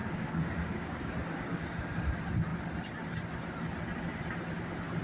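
City street traffic: cars driving past close by over a steady engine hum, with a few short sharp clicks midway through.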